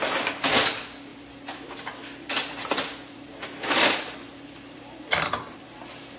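Kitchen work at a counter: about five short knocks, clatters and scrapes of utensils, containers and drawers being handled, over a steady low hum.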